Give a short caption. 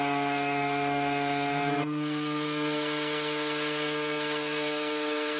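Loudspeaker driving a metal Chladni plate with a steady 142 Hz sine tone, the plate buzzing with many overtones over a hiss of grains jittering on its surface.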